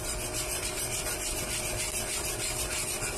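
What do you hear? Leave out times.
Metal spoon stirring a thin sauce in a metal wok, scraping across the pan bottom in quick, even strokes.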